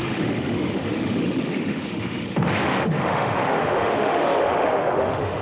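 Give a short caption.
Incoming artillery shell whistling down in pitch.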